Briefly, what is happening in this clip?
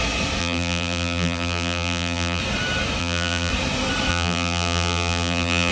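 Steady machinery drone with a few faint, steady whining tones, heard inside an airliner's cargo hold during loading.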